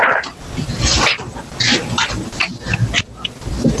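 A dog giving several short barks, spaced about half a second to a second apart.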